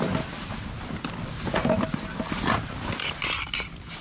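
Backpacks and camping gear being handled on a tent floor: irregular rustling, scraping and light knocks of nylon fabric, straps and buckles, the sharpest knock about two seconds in.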